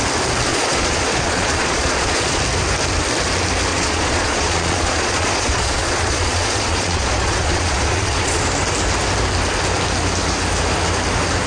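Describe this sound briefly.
Heavy rain falling steadily, a dense even hiss.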